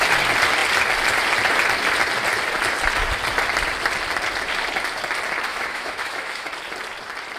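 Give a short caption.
Large audience applauding steadily.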